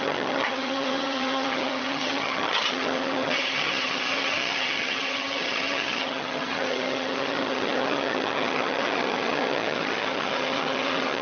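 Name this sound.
sawmill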